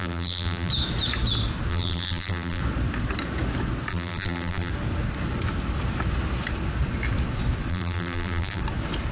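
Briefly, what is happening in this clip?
Hands pushing an e-bike's controller, balancer and wiring into the frame: scattered plastic clicks and handling noise over a steady low rumble.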